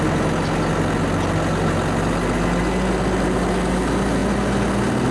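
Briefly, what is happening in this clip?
New Holland TM 175 tractor's six-cylinder diesel engine running steadily, heard from inside the cab.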